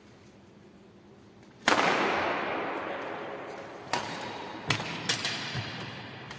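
Badminton rally in a large echoing sports hall: a loud racket strike on the shuttlecock about one and a half seconds in that rings on for several seconds, then four sharper hits over the next two seconds or so.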